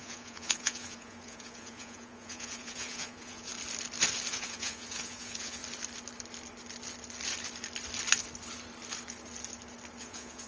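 Plastic bubble wrap crinkling and rustling softly as it is handled and pulled open, with a few sharp crackles. A steady low hum sits underneath.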